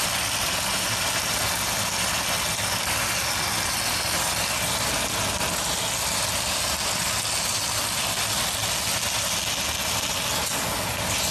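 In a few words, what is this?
stir-fry sizzling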